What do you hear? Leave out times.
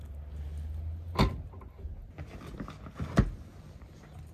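Handling noises from laying split carp onto a wire grill grate.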